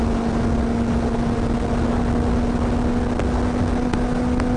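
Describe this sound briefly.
Kawasaki Z800 inline-four engine at highway cruising speed.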